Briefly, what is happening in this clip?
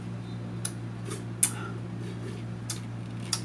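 Drinking from a plastic blender jar: a handful of short clicks and taps as the jar is tipped and lowered.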